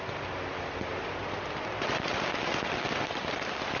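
Heavy rain falling on a tent, with many individual drops ticking sharply against it; the rain gets louder about one and a half seconds in.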